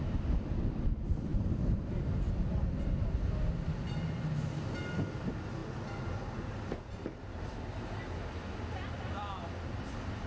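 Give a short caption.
Running noise of a Ferrovie della Calabria narrow-gauge train heard from on board.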